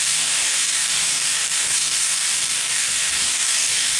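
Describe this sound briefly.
Makita XWT11 18V brushless half-inch impact wrench running steadily under load, hammering as it turns a screw-tip wood auger bit in a log.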